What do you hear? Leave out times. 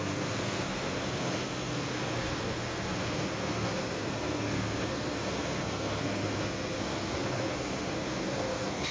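Small single-engine propeller airplane's engine and propeller droning steadily in the cockpit on landing approach.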